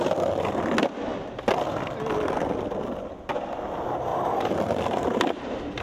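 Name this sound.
skateboard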